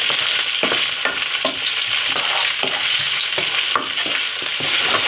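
Sliced sweet peppers, onion and carrot sizzling in olive oil in a frying pan while a wooden spoon stirs them, with a steady hiss and irregular clicks and scrapes of the spoon against the pan.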